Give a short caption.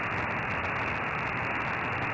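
Steady, muffled shortwave static from an AM receiver tuned to 15476 kHz, with no programme audible. The weak signal (S-meter near S1) leaves only band noise.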